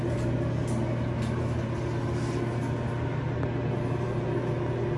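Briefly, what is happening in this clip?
Steady low mechanical hum.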